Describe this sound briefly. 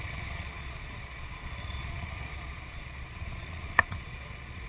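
Harley-Davidson V-twin motorcycle engine running at low speed in traffic.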